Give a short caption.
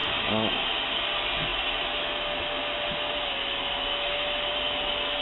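Vacuum cleaner running steadily with a constant whine as its hose is drawn through a dog's thick coat.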